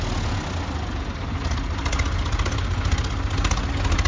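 Sonalika DI-50 tractor's diesel engine running steadily under load while the tractor drags a soil leveller through loose earth, with spells of rapid ticking and clattering.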